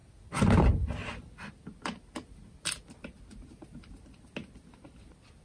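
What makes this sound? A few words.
screwdriver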